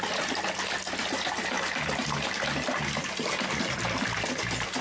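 Borax-and-water solution sloshing inside a lidded glass jar shaken by hand, a rapid irregular run of small sloshes and splashes. The jar is being shaken to dissolve as much borax as it can hold, making a supersaturated solution.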